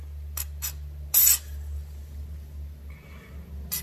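Aerosol can of WD-40 white lithium grease giving about four short hisses as it is dabbed into a car door hinge. The third spray, one and a half seconds in, is the longest.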